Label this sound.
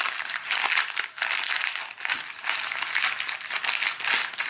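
plastic bag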